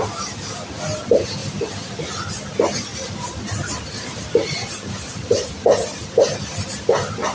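Felt-tip marker writing on a whiteboard: a run of short, irregular squeaks and scratchy strokes as letters are written.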